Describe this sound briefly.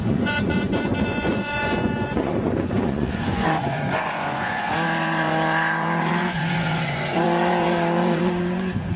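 Rally car engines revved hard through a tight bend, one car after another, the engine note climbing and dropping with each gear change and lift.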